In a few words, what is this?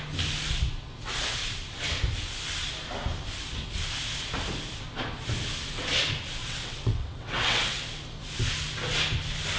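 broom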